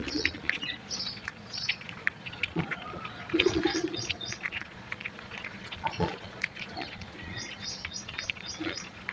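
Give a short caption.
Rose-ringed parakeets feeding on seed spread on concrete: faint, scattered pecking and seed-cracking clicks.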